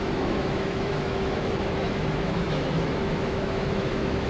neoscenes: Auckland Intl Airport main terminal